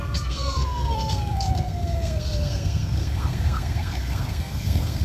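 Harley-Davidson V-twin motorcycles running past in a slow procession with a deep, steady rumble. Over it a siren sounds: first one tone rises, then slides slowly down for a couple of seconds, then it warbles rapidly up and down about three times a second.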